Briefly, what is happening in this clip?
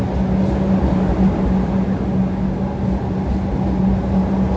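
EDI Comeng electric suburban train passing, a steady low hum over a continuous rumble.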